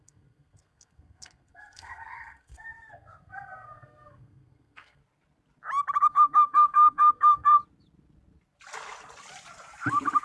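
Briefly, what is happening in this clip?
Zebra dove (perkutut) calling.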